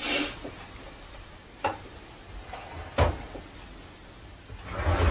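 A few short rustles and sharp knocks close to the microphone, the loudest a longer rustle near the end; there is no engine or voice to be heard.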